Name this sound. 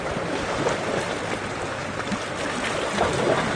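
ocean waves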